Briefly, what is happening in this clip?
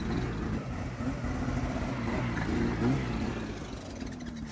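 Arctic Cat Alpha One two-stroke snowmobile engine running, blipped in uneven short revs as the sled is eased down the trailer ramp.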